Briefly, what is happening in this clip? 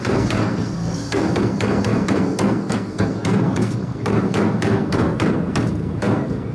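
Steel cleaver chopping shaved chicken shawarma on a steel tray.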